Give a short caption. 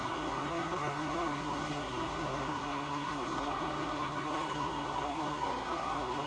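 Professional cotton candy machine running: its motor spins the spinner head at a steady speed, giving a constant whirring hum while sugar floss is being spun.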